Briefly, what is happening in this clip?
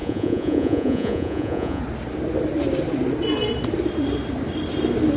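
A flock of domestic pigeons cooing continuously, many low, wavering coos overlapping.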